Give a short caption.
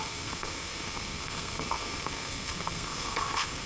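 Tennis balls struck by rackets and bouncing on a clay court during a rally, heard as scattered short pops and ticks over a steady camera hiss.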